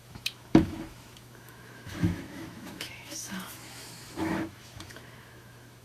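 A woman speaking softly and sparsely ("okay", "so... I'm") over a faint steady low hum, with one sharp knock about a second in.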